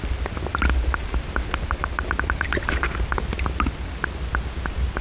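Underwater sound picked up by a camera held beneath the surface of a stream: a steady low rumble of moving water with a run of sharp clicks and ticks, quickest about one and a half to two and a half seconds in and sparser after.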